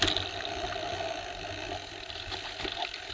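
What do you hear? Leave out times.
Riding noise from a camera on a moving bicycle: steady wind rumble on the microphone with rattling of the bike over the path.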